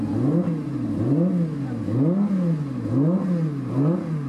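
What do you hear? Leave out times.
Audi R8 V10 safety car's engine being revved again and again.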